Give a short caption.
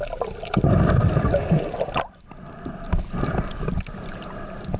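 Muffled underwater sound through a submerged camera.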